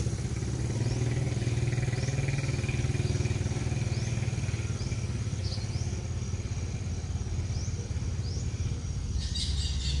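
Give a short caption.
Outdoor ambience: birds chirping in short, repeated falling calls over a low steady rumble.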